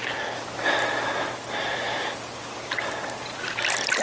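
Mostly quiet, then near the end a catfish kicks free and splashes at the water's surface beside the boat as it is released.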